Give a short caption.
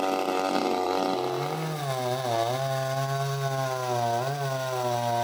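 Two-stroke chainsaw running hard while cutting into a coconut palm trunk, its engine pitch rising and dipping as the chain bites, with steadier spells in between.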